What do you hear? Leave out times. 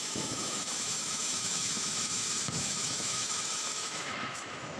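Ground fountain firework (a flower pot) hissing steadily as it sprays sparks.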